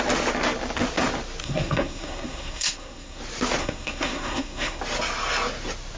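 A cardboard collectible-toy box being handled to open it: rustling and scraping of cardboard with a few sharp clicks and taps, the loudest a little under one and a half seconds in and just past two and a half seconds in.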